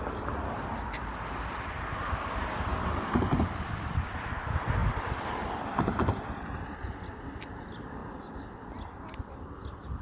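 Road traffic passing: a car's tyre and engine noise swells and fades away over several seconds, with wind rumbling on the microphone.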